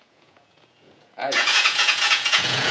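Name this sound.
motorcycle engine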